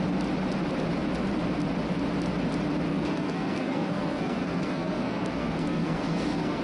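Steady whirring hum and rushing hiss from a stopped 500 series Shinkansen's onboard equipment, heard close alongside the car.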